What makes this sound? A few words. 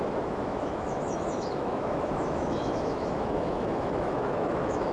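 stream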